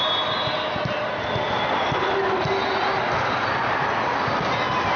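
Volleyball game in a gym: steady chatter of players and spectators, with a few sharp thumps of the ball striking hands or the floor.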